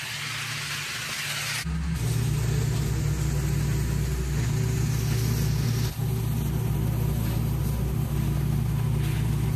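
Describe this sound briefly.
Commercial pressure washer's gas engine running steadily, a deep even hum, with the hiss of high-pressure water on concrete.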